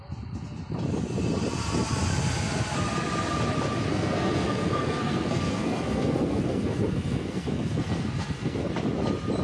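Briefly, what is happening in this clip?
Double-deck electric regional train passing along a station platform.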